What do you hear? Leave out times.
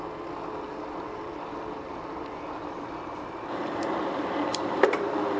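Riding noise from an e-bike rolling along an asphalt lane: a steady motor hum over tyre and wind rush.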